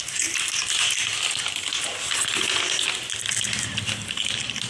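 Plastic snack packet crinkling as a child handles it close by, with irregular crackling clicks, over a faint low hum.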